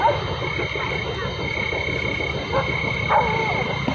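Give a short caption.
Distant dogs barking off and on: a handful of short calls, some bending in pitch. Underneath, a steady high-pitched drone of night insects.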